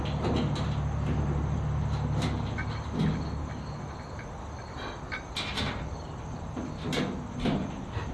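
Scattered light clicks and knocks of a metal bar handle and its screws against the sheet-metal back of a smoker cabinet as the handle is fitted by hand. Crickets chirr steadily underneath, and a low hum fades out about two and a half seconds in.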